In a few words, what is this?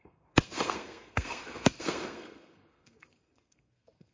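shotgun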